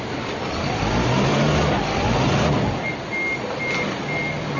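Toyota forklift engine revving up and easing off for about two seconds, then the forklift's reversing alarm starts beeping steadily, about two beeps a second, with a few sharp metal clanks.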